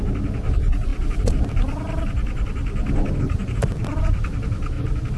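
Wind rumbling on the microphone in an open field. Over it come a few faint, short cries that bend up and down in pitch, and two sharp clicks, about a second and a half and three and a half seconds in.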